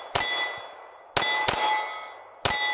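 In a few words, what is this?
pistol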